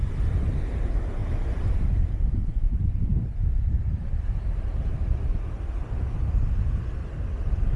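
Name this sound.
wind and surf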